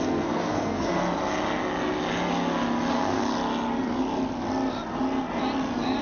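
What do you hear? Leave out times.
Supercharged race boat engines running hard at speed: a loud, steady engine note with a wavering pitch.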